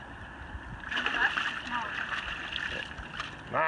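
A smallmouth bass splashing in the water as it is landed in a net, over steady wind and lapping-water noise. A voice comes in loudly just before the end.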